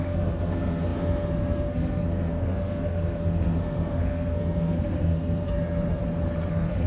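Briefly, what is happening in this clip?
A yacht's inboard diesel engine running steadily at about 1800 RPM, driving a Bruntons Autoprop at about 5.6 knots.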